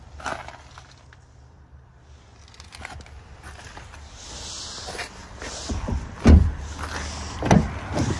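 A car door shut with a heavy thump about two-thirds of the way in, followed a second later by a second sharp thump.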